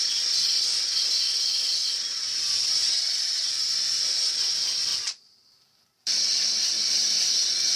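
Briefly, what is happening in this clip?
A few rasping strokes of a hand scraper on the steel lock case.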